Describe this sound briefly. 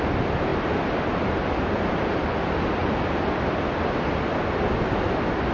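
Ocean surf breaking and washing steadily, with wind noise on the microphone.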